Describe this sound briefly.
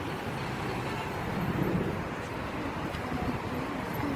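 Steady outdoor city noise of road traffic passing on a street.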